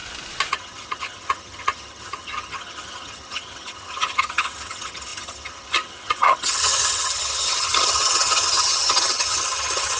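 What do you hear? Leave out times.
Hand scrubbing of a steel saw blade with an abrasive pad, a steady rasping hiss.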